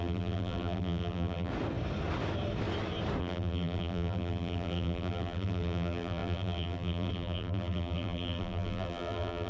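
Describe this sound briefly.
Motorcycle engines running and revving on a street ride.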